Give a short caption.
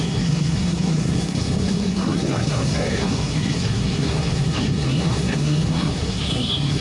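Steady road-traffic rumble, motorcycles among it, with people talking over it at intervals.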